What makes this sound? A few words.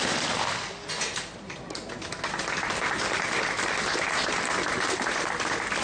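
shotgun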